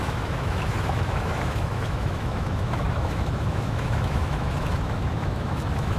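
Steady water ambience of small waves lapping on a loch's rippled surface, with a low rumble underneath.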